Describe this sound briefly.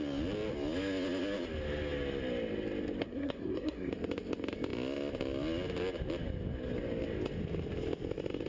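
1981 Husqvarna 430 two-stroke single-cylinder motocross engine under race load, its pitch rising and falling again and again as the rider opens and closes the throttle through turns and straights, with wind noise over the helmet-mounted microphone.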